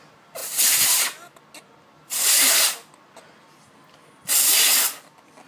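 Three hard blasts of blown air, each well under a second and about two seconds apart, sounding as a rushing hiss: air blown at the iPad's speaker to clear it.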